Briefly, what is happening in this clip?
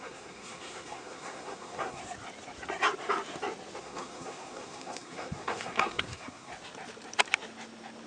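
Dogs panting in quick bursts of short breaths.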